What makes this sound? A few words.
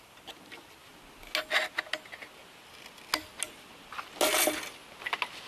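hand saw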